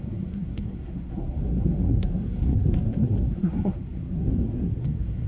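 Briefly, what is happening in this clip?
Continuous rolling thunder from a strong, close thunderstorm.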